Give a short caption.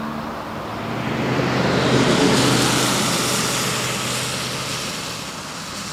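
An SUV passing close by on a wet road.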